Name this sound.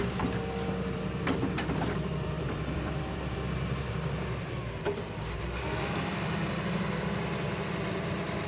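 excavator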